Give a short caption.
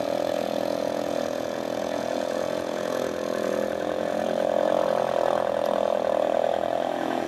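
ATV engines working hard through deep mud and water.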